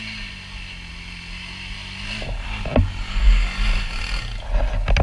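Dirt bike engine idling steadily, with a single sharp knock about three seconds in, followed by louder bumping and a few clicks near the end.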